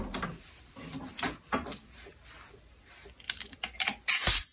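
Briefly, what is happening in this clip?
Metal hand tools clinking and rattling in irregular bursts with pauses between, as wrenches and a cut-off wheel on its mandrel are handled and fitted into a mini air die grinder.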